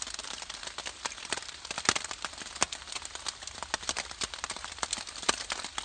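Rainwater dripping and trickling into a small open metal tin held under the edge of a rock overhang: irregular ticks and taps, several a second, over a faint steady hiss of rain.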